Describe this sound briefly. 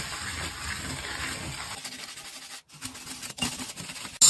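Tap water running into a glass vessel sink and a bristle brush scrubbing the wet, soapy glass.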